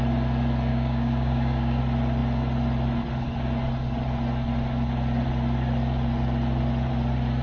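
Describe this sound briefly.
Kubota BX23S compact tractor's three-cylinder diesel running steadily while its backhoe is worked.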